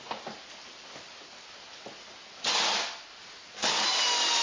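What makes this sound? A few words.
power tool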